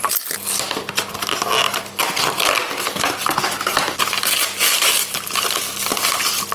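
A cardboard box and paper packaging being handled and opened by hand: irregular crinkling and crackling, with scattered sharp clicks and knocks as the packaging is handled.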